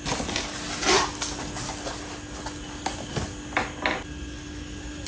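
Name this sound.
cardboard box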